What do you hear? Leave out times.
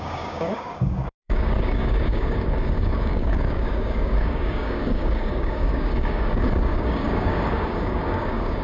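Steady engine and road rumble heard from inside a moving car, picked up by a dashcam.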